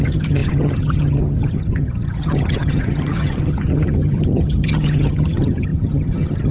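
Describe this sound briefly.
Wind rumbling on the microphone, with small waves slapping and splashing irregularly against a canoe on choppy lake water.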